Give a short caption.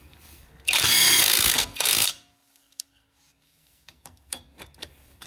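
Xtra Power XPT-485 cordless impact wrench hammering on a car's wheel lug nuts in three runs.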